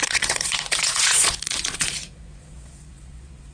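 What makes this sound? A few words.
card pack wrapper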